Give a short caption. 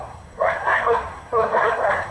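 Dog barking: a few faint short barks.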